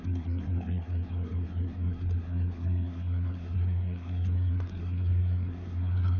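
Low electrical hum in the recording, like mains hum, pulsing about four times a second at first and slowing to a slow swell every second or so. A few faint clicks come in the second half.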